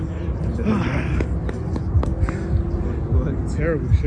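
Wind rumbling on the microphone, with a few sharp knocks of a soccer ball being kicked and a short shout near the end.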